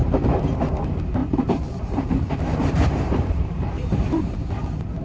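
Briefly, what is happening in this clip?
Odakyu 8000 series electric train running, heard from the driver's cab: a steady low rumble with rapid, irregular clicks and clatter of the wheels over the track.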